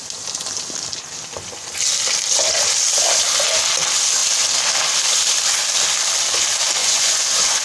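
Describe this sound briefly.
Chicken pieces and browned onions sizzling in hot oil in a pan, stirred with a metal spatula. The sizzle is loud for two long stretches, quieter between them, and changes level abruptly, with a few sharp clicks of the spatula.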